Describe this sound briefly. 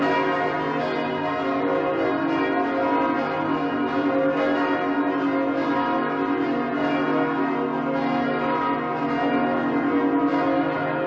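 Church bells ringing continuously. The strikes follow close on one another, so their ringing overlaps and never dies away.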